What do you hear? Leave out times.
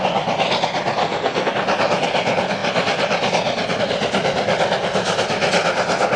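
Class 52 steam locomotive working hard at the head of a heavy freight train, growing louder as it approaches.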